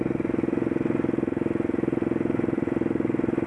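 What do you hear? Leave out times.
Enduro dirt-bike engine running at a steady idle.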